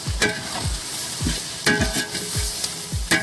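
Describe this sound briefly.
Onions frying in oil in a large aluminium pot, sizzling, while a long ladle stirs and scrapes them in repeated knocks against the pot.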